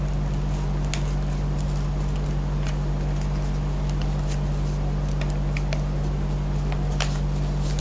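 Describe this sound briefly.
Paper being handled and folded by hand: scattered crisp rustles and ticks of creasing paper, over a steady low hum.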